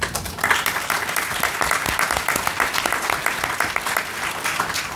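Audience applauding, the claps picking up about half a second in and dying away near the end.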